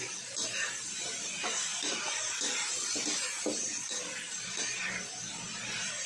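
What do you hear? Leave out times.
A metal spatula scraping and knocking against a stainless steel wok while vegetables and pork are stir-fried over a steady sizzle.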